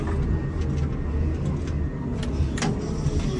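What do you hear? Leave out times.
Komatsu WA270 wheel loader's diesel engine running steadily, heard from inside the cab.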